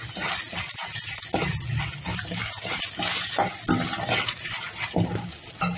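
Tempering spices (mustard seeds, lentils, dried red chillies and curry leaves) sizzling in hot oil in a stainless-steel kadai as they fry golden. A slotted steel spatula stirs them, scraping and clicking against the pan now and then.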